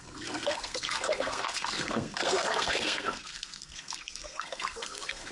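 Double-bladed kayak paddle stroking through creek water, with blades dipping and water splashing and dripping off them in several irregular bursts. The loudest stroke comes about two and a half seconds in.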